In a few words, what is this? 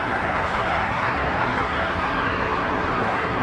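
aircraft noise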